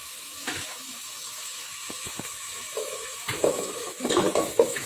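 Sliced onions and garlic sizzling in hot oil in a metal pot, stirred with a slotted plastic spatula that scrapes and taps against the pot; the stirring strokes come thicker over the last couple of seconds.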